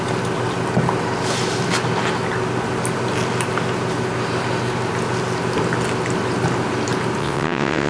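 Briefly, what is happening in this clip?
A Siberian husky's mouth sounds: sparse chewing and lip-smacking clicks after eating a sausage, over a steady background hum.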